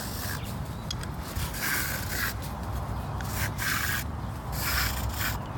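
New braided cord being pulled by hand through the crank housing of a Treasure Garden AKZ umbrella. It makes about four short rubbing swishes as the cord slides through the hole, with a small click between the first two.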